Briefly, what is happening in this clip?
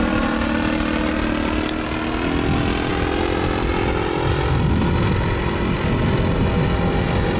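A single-cylinder OS 95 four-stroke model engine in a radio-controlled de Havilland DH.60 Gipsy Moth runs steadily in flight overhead. Its pitch and loudness rise and fall as the plane passes.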